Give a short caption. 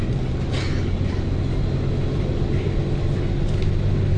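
Steady engine and road drone of a moving vehicle heard from inside the cabin, its engine note shifting now and then.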